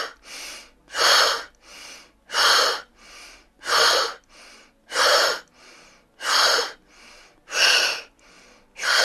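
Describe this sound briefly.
A man's forceful qigong breathing in a steady rhythm.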